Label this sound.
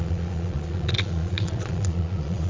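puppy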